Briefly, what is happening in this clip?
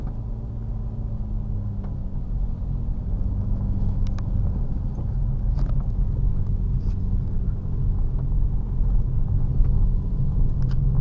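A car driving: steady engine hum and road rumble.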